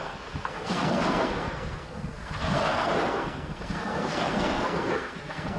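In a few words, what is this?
sea waves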